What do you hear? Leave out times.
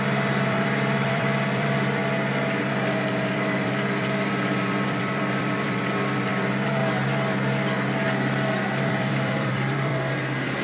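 New Holland TD85D tractor's diesel engine running steadily at about 2000 rpm under load, pulling a disc harrow through the soil, heard from the driver's seat.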